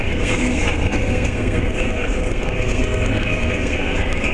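Berlin U-Bahn train running, heard from inside the carriage: a steady deep rumble with a constant hum of a few held tones over it.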